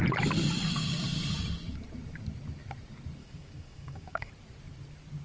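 A scuba diver's exhaled bubbles gurgle out of the regulator at the start and end about half a second in. A steady hiss follows, the next breath drawn through the regulator, and stops about one and a half seconds in. Then it is quieter, with a few faint clicks.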